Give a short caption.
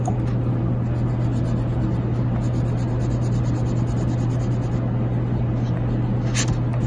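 Wax crayon scribbling on paper: steady, rapid back-and-forth scratching as a strip of the drawing is coloured in, over a steady low hum.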